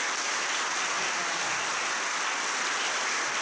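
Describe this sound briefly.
Congregation applauding, a dense, steady clapping.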